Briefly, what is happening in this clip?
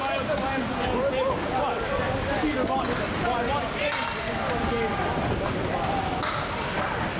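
Candlepin bowling alley: balls rolling on the wooden lanes and sharp clacks of balls hitting the thin pins, over the steady chatter of bowlers.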